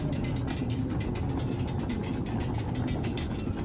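Airport moving walkway running: a steady low hum with quick, even clicking throughout.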